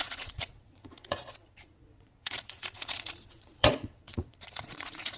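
Hockey trading card pack wrapper being crinkled and torn open by hand, in several short bursts of crackling with a sharp snap partway through.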